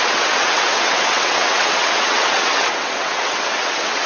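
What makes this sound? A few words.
stream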